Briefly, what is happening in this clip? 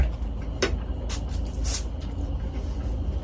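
A man eating spaghetti: slurping noodles and chewing with wet mouth sounds and scattered short smacks, over a steady low hum.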